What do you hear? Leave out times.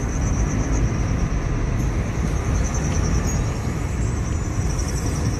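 Steady road and engine rumble inside a moving car's cabin, with a thin high whine above it.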